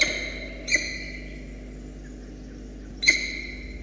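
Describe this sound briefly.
Male peregrine falcon calling with loud, harsh, rooster-like calls as he comes in to the nest box.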